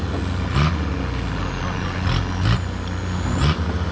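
A steady low drone with half a dozen short hollow knocks or slaps spread through it, typical of water slapping against the plastic floats of a floating pontoon dock.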